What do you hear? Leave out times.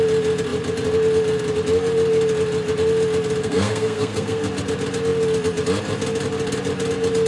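1976 John Deere 300 snowmobile's two-stroke engine idling steadily just after a cold start, with a few short blips of the throttle in the first two-thirds.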